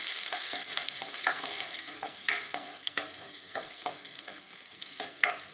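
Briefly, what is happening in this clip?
Small onions and curry leaves sizzling in hot oil in a metal kadai, with a spatula scraping and knocking against the pan as they are stirred.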